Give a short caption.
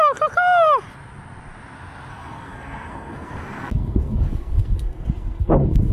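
Wind and road noise from riding a bicycle along a roadside, with a steady low hum through a louder stretch.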